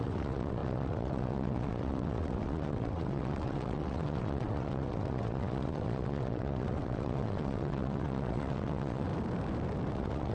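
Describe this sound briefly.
Airbus H125 (Esquilo B3e) helicopter running.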